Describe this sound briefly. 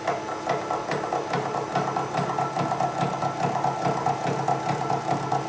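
Sheldon horizontal milling machine's arbor cutter milling a metal T-nut blank under power feed.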